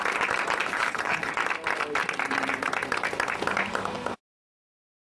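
A small group of people applauding, many hands clapping quickly and unevenly. The applause cuts off abruptly about four seconds in, followed by a moment of dead silence.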